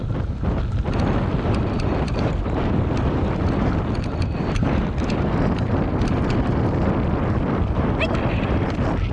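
Wind buffeting the microphone over the rumble of a bike rolling fast on a dirt trail, pulled by two running dogs, with scattered small clicks and rattles.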